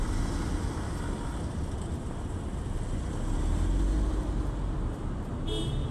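Light street traffic: a vehicle passes with a low rumble about midway, and a single brief horn toot sounds near the end, over a steady city hum.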